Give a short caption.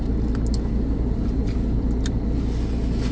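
Steady low rumble of a car idling, heard from inside the cabin.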